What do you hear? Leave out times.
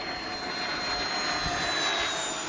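E-flite A-10 model jet's twin electric ducted fans whining steadily as it flies a low pass.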